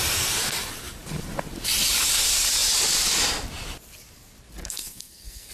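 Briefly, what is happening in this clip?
Protective plastic wrap being peeled off the back of an iPad Pro: a steady rustling hiss.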